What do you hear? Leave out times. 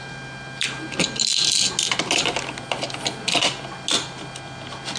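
Hard plastic Lego pieces clicking and clattering as fingers handle them: a few single clicks.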